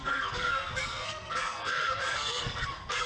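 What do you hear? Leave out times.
A flock of white domestic geese honking, many short calls overlapping in a continuous chorus.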